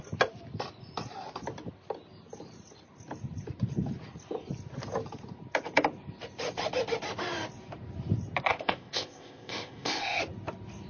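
Clicks and knocks of tools and timber being handled on wooden decking, with a cordless drill running in short bursts, once about halfway through and again near the end, its motor pitch wavering.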